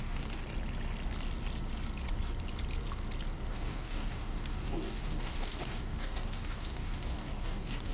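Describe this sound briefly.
Water running steadily from the open end of a garden hose, pouring onto a concrete curb and into a puddle, with irregular splashes as a kitten paws at the stream.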